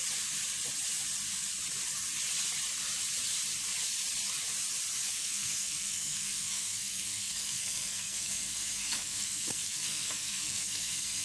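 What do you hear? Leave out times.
Raw chicken pieces frying in hot oil in a stainless steel pot, a steady sizzle, stirred with a wooden spatula that gives a few faint scrapes and taps.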